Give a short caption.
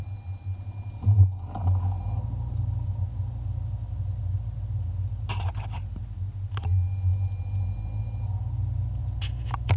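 A car's engine and drivetrain drone steadily, heard from inside the cabin as it is driven slowly over snow-packed streets.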